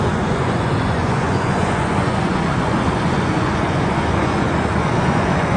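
Parrot Anafi quadcopter flying some distance off: a faint, steady propeller hum under a constant rushing noise.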